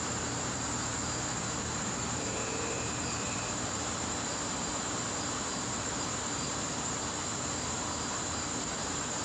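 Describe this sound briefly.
Garden crickets singing in chorus.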